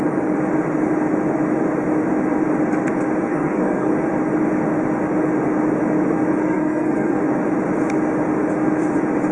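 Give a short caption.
Airbus A320 cabin noise on the ground before takeoff: an even hum of the engines and air conditioning, with a constant low drone, holding steady throughout.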